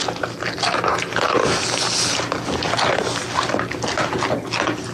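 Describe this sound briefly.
A Rottweiler chewing and crunching food eaten from a hand, in irregular bites, over a steady low hum.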